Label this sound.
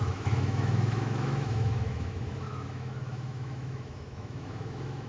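vehicle engine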